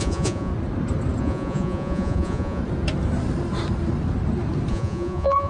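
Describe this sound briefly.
Steady low hum inside a shinkansen passenger car.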